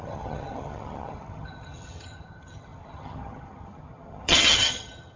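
Steady outdoor background noise with a faint high tone that comes and goes. About four and a half seconds in, a single loud, noisy burst lasts under half a second.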